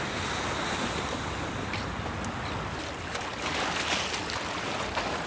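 Sea waves washing against a concrete breakwater, with wind noise on the microphone; it grows a little louder and more crackly in the second half.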